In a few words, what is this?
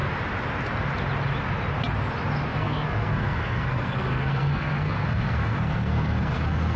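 locomotive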